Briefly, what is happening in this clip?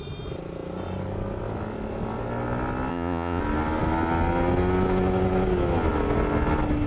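Yamaha MT-15's 155 cc single-cylinder engine pulling hard, its pitch climbing and falling with the throttle.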